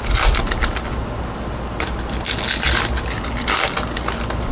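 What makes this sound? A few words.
foil wrapper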